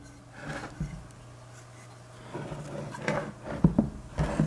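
Heavy cast-iron electric motor handled and shifted on a wooden workbench: a couple of dull knocks and scrapes about a second in, then a cluster of knocks and rubbing in the second half.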